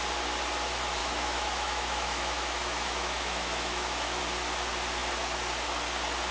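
Steady hiss with a faint low hum underneath and no distinct events: constant background noise.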